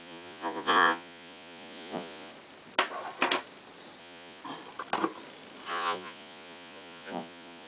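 Wooden rear deck of a radio-controlled model boat being worked loose and lifted off its hull: a string of short, irregular knocks, clicks and scrapes of wood against wood, the loudest about half a second in.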